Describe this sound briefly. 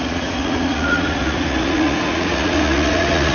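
DB class 612 tilting diesel multiple unit running, with a steady engine drone.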